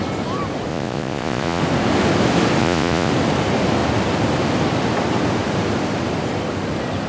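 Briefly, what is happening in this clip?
Ocean surf: waves breaking and washing in.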